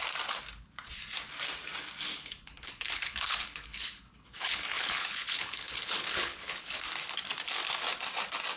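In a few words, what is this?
plastic bag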